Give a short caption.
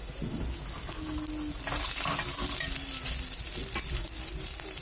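Lentil fritters sizzling in hot oil in a pan, a steady hiss that swells now and then.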